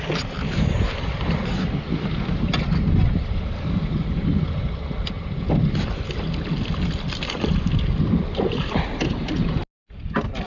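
Wind blowing on the microphone in a small open boat, with scattered light clicks and knocks. The sound cuts out briefly near the end.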